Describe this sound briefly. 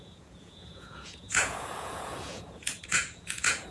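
Clipper Jet torch lighter fired with its flame set to low.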